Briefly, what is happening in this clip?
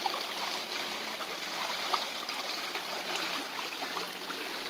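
Rain-swollen creek rushing over its bed, a steady even rush of flowing water.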